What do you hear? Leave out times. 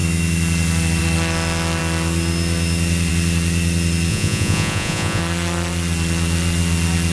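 Small multirotor camera drone's motors and propellers whirring steadily in flight, with a high whine over a low hum.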